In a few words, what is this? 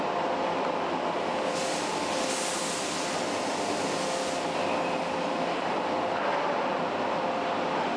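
forging hammer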